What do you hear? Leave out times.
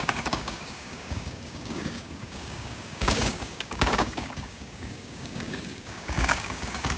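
Mountain bike riding fast down a wet, muddy downhill trail: a steady rush of tyre and riding noise.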